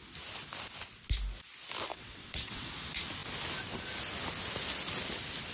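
Soft rustling broken by three sharp snaps, the first about a second in with a dull thump under it, the other two over the next two seconds.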